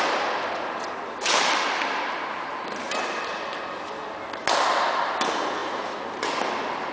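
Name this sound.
badminton racket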